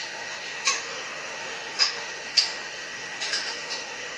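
A faint, steady hiss with about six short, sharp clicks at irregular intervals.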